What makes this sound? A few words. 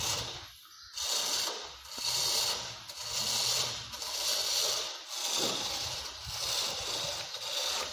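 footsteps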